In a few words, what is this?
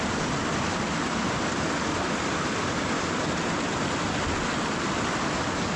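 floodwater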